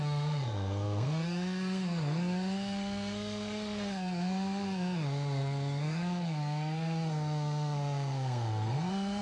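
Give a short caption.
Stihl 500 two-stroke chainsaw with a 25-inch bar running at high revs and cutting wood. Its engine pitch drops and climbs back again and again.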